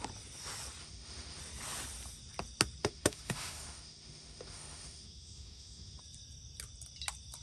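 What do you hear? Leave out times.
Scattered clicks, taps and scrapes of cooking with a steel wok on a portable gas stove: an egg goes into the wok and is pushed about with a spatula.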